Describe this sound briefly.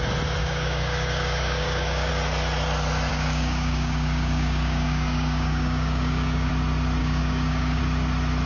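Small engine running steadily at a constant speed, most likely the portable generator powering the mains-voltage oxalic acid vaporizer.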